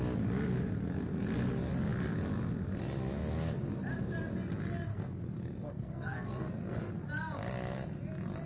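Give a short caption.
Motocross dirt bike engines running and revving around the track, their pitch rising and falling, mixed with crowd voices and chatter throughout.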